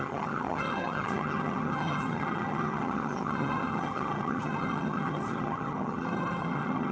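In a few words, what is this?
siren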